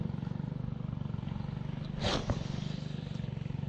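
A small engine running steadily with an even, rapid throb. A short rushing burst with a sharp click comes a little over two seconds in.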